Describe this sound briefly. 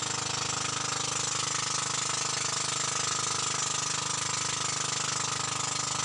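A pumpboat's inboard engine running steadily at cruising speed, a loud, even, rapid chugging that holds throughout.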